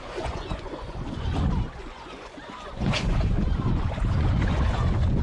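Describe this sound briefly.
Wind buffeting the microphone over the wash of small waves against shoreline rocks, a rumbling, gusting noise that swells and dips.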